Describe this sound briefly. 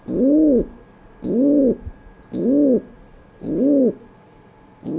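Recorded rock pigeon advertising coo.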